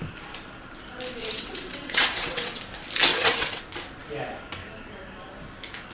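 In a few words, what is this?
trading cards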